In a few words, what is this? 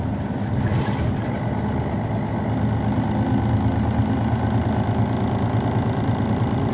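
bus engine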